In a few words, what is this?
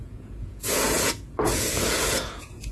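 hiss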